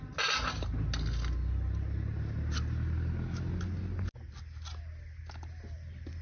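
Raw guava being sliced on a boti blade: a run of short crisp cutting clicks, with a loud burst of noise about half a second in and a low rumble that cuts off suddenly a little before four and a half seconds in.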